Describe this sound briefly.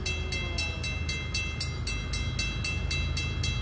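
Diesel locomotives of a loaded freight train working hard upgrade, heard as a distant low rumble that grows slowly louder as the train approaches.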